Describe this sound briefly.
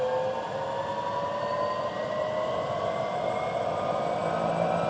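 Helicopter turbine engines spooling up on the ground before take-off: a whine rising steadily in pitch as the rotor gathers speed.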